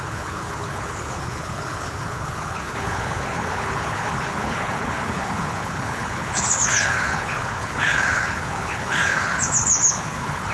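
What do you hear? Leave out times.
Carrion crows cawing now and then, single caws and short runs, over a steady background hiss. Sharp, high, falling chirps in quick groups of two or three come in between and are louder than the caws.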